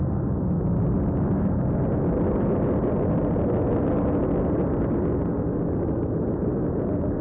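Soundtrack rumble effect: a steady, low rumble of noise with no clear pitch, like a rocket or spacecraft engine.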